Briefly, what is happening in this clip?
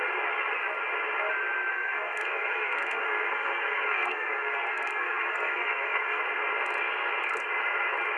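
AOR AR8600 communications receiver in upper sideband mode being tuned slowly up through the 2–4 MHz shortwave band: steady band static through the narrow sideband filter.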